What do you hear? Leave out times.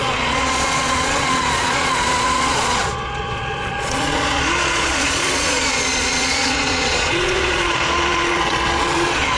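Small electric motors of remote-control toy vehicles whining, the pitch rising and falling over and over as they speed up and slow down. The sound breaks off and resumes several times.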